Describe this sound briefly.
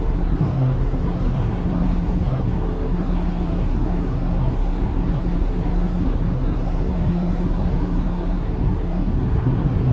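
Wind buffeting the microphone on the open deck of a large car ferry under way, over the steady low hum of the ship's engines and the rush of water churned along the hull.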